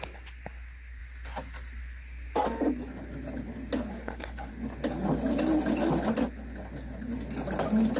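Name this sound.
sewing machine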